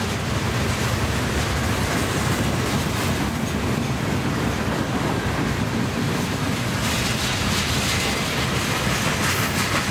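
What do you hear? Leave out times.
Freight train cars rolling past on the track: covered hoppers and boxcars, wheels rumbling and clacking over the rail joints steadily.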